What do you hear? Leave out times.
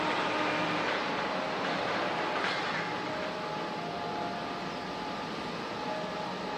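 Jet airliner engines running.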